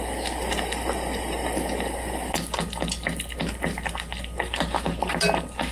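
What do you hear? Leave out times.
Sugar syrup with sliced orange simmering in a saucepan over a low gas flame.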